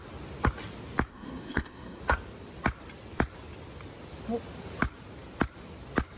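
A hatchet chopping into the end of an upright stick of hard wood: about ten sharp blows, roughly two a second, with a short break a little past the middle. The wood is hard and will not split.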